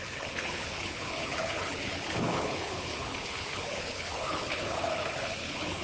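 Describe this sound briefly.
A steady, rain-like rushing hiss.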